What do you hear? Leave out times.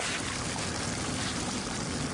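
Steady trickle and splash of liquid into wall urinals.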